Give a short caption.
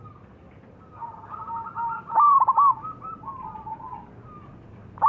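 Zebra doves cooing.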